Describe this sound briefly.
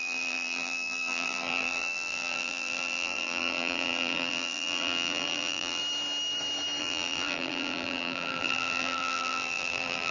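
Race car engine heard from inside the cockpit at high revs under full throttle, with a high whine. Its pitch climbs slowly for most of the time.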